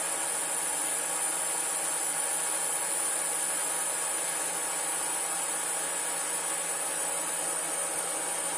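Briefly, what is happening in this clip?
CNC lathe cutting a metal velocity stack: a steady machine whine with the scrape of the cutting tool.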